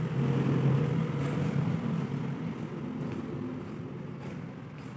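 A road vehicle's engine passing by, with a steady low hum. It swells within the first second, is loudest about a second in, and then slowly fades.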